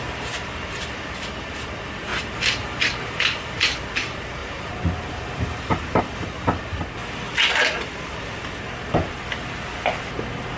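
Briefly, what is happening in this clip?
Wooden spatula knocking and scraping against a frying pan while stir-frying a crumbled tofu and vegetable mixture: irregular clicks and taps, some in quick clusters.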